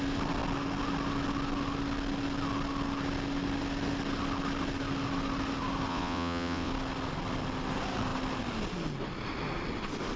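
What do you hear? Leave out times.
Heavy wind rush on the mic of a Kawasaki ZX-10R sport bike at highway speed.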